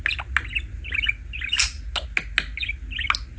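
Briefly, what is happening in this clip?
Budgerigar chattering in quick, short chirps and warbles, with a few sharp clicks among them.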